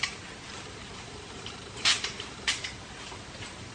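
Fine-mist pump spray bottle spritzing onto hair in a few short hisses: one at the start, then two more about two seconds in, with faint room tone between.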